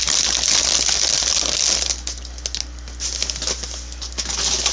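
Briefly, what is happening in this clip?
Foil snack bags of cheese curls crinkling as they are handled and moved about.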